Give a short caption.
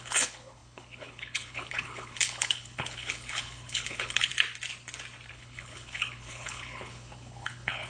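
Close-miked mouth sounds of a person biting and chewing seafood-boil shrimp and corn, with many short sharp clicks, over a steady low hum.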